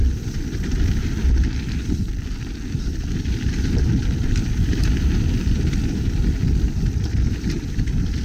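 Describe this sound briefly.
Mountain bike descending a rocky dirt trail: a steady, bumpy low rumble of the tyres rolling over dirt and stones and the bike being shaken, with a few faint knocks and rattles.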